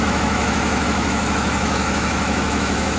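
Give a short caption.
Vertical band sawmill running with a steady mechanical drone as its blade saws lengthwise through a large burl log.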